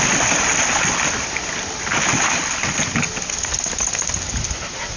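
Water splashing and sloshing in a plastic wading pool as a dog tramps through it, with a quick flurry of sharper splashes between about three and four and a half seconds in.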